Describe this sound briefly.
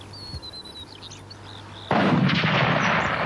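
Birds chirping.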